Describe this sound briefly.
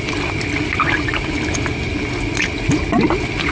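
Water trickling and dripping as rusty steel bolts are rinsed under a garden hose on brick pavers.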